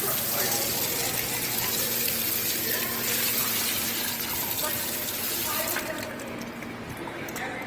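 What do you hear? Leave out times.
Foot-wash shower head spraying a steady stream of water onto bare feet and a rubber mat.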